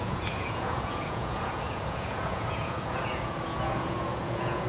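Small birds chirping in short, scattered calls over a steady low rumble of background traffic; a faint low steady drone, like an engine, comes in about halfway through and grows slightly stronger.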